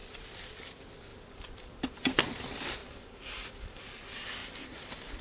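A stick knocking and scraping against a wooden beehive box: a few sharp knocks with scraping rustles about halfway through, then softer rustles.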